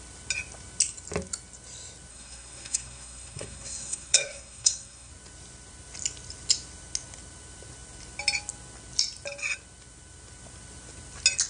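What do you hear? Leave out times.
Metal spoon scraping and clinking against a ceramic plate while the last rice cakes and sauce are scooped up, in many short, irregular scrapes and taps with a brief ring.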